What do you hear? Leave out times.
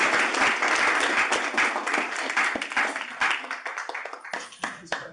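Audience applauding.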